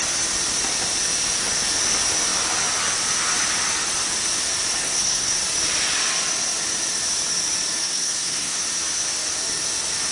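Align T-Rex 450 SE electric RC helicopter hovering low. It makes a steady high-pitched whine from its brushless motor and gears over the swish of the spinning rotor blades.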